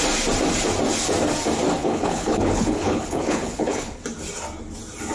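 Fried masala in a metal kadai sizzling and hissing after a splash of water goes in, the hiss dying down over the first few seconds. Through it, a spatula scrapes and taps quickly against the pan as the masala is stirred.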